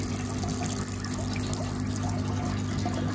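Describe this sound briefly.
Indoor Buddha statue water fountain running: water pouring and splashing steadily into its basin, with a steady low hum under it.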